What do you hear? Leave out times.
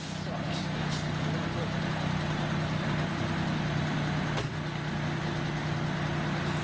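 Fire apparatus diesel engines running steadily under load to drive the aerial ladder and the pumps feeding the water streams.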